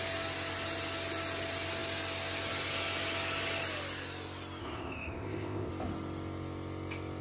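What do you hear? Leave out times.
Motor-driven spray equipment running with a steady rushing hiss and a constant whine while chrome solution is sprayed.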